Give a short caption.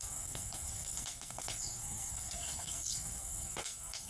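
Fire crackling and popping irregularly as coconut husks burn in the firebox of a copra smoke dryer. A steady high insect drone and a few faint bird chirps run underneath.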